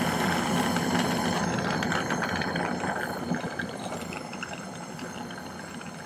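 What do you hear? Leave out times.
Jewelry soldering torch burning with a steady hiss as it heats a small sterling silver piece for hard soldering.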